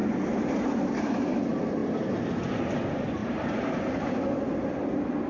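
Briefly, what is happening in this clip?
Steel roller coaster train, a B&M inverted coaster, running along its track.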